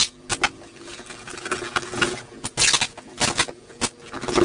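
Duct tape being pulled off the roll in a series of short rasping rips, about eight strips, the loudest near the start and about three seconds in, as a cardboard box is taped shut.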